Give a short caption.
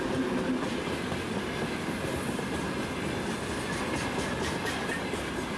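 2TE25KM twin-section diesel locomotive approaching and passing.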